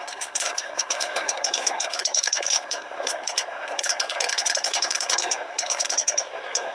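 A stick clicking and rattling against a paint can in fast runs of sharp ticks with short pauses between them, as paint is scooped out and flicked.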